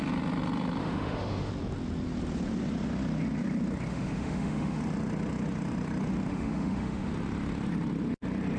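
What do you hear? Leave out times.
Go-kart engine running at racing speed, heard from on board the kart, its pitch rising and falling with speed through the corners.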